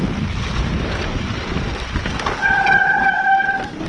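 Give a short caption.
Mountain bike ridden on a dirt forest trail: wind buffeting the microphone and tyres rumbling over the ground, with scattered clicks and rattles from the bike.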